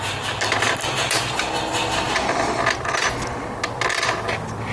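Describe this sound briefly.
Steel and brass washers clinking as they are picked up and dropped onto bolts on a steel parts tray.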